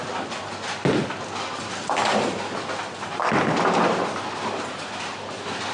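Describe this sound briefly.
Bowling pins crashing as balls strike them on the lanes, with several sharp clattering hits.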